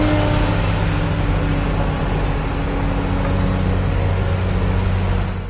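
Pickup truck engine running with road noise, heard from inside the cab while driving, its pitch easing slightly lower; the sound cuts off abruptly near the end.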